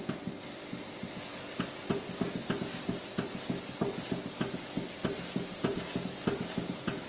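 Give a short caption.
Hands working moist buckwheat flour around a large kneading bowl.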